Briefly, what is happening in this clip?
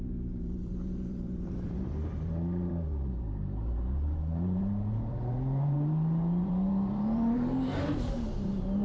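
Big-single-turbo, straight-piped Toyota Supra MKIV inline-six heard from inside the cabin.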